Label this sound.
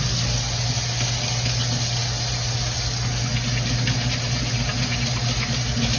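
water tap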